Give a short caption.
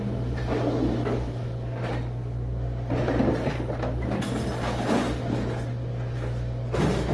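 Dishes and utensils clattering and knocking irregularly at a stainless steel dish station, over a steady low machine hum.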